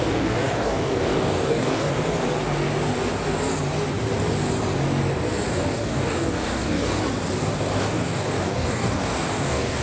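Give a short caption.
Topless dirt late model race cars running on the track, several engines blending into one steady, loud drone.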